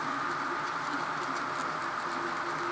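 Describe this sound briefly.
An HO scale model freight train rolling steadily past on its track: a continuous running noise of the cars' wheels on the rails, with a low tone that breaks on and off.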